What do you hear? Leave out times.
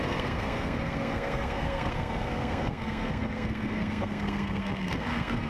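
Triumph Speed Four's inline-four engine pulling hard around a race track, its pitch rising and falling as the rider accelerates, brakes and shifts gears. Constant wind rush on the bike-mounted camera.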